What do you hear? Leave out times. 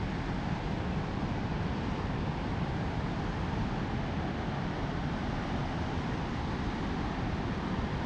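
Kootenai Falls rushing: a loud, steady roar of falling water.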